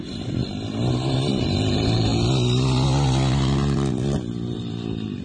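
Pit bike engine revving hard as the bike rides past on the dirt track, its pitch rising and wavering. The engine sound drops off suddenly about two-thirds through and fades as the bike moves away.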